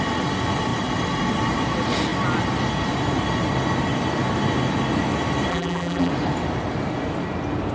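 Angels Flight funicular railcar running on its steep track: a steady rumble of wheels on rail with a layered mechanical whine, easing a little near the end.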